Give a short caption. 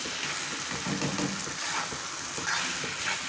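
Sabudana khichdi (tapioca pearls with tomato and onion) frying gently in a kadai over medium flame, with a steady low sizzle, while a metal spoon stirs it slowly.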